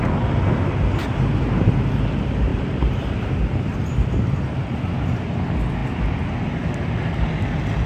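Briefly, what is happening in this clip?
Steady low rumble and hiss of wind on a handheld camera's microphone while walking outdoors, with faint voices of people nearby.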